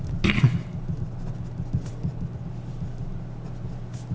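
Marker pen writing capital letters on a white sheet: a run of short, light, irregular strokes.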